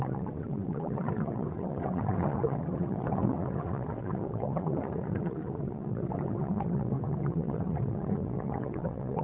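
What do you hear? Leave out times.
Aquarium water gurgling and bubbling steadily over a constant low hum.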